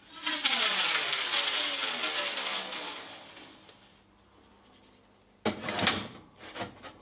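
A loud whoosh with a falling, hollow-sounding sweep for about three and a half seconds. Then a metal paint can is set down on a shelf with a couple of clunks about six seconds in, followed by a few lighter knocks.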